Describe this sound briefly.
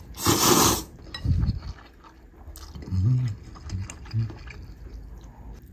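Close-up eating sounds.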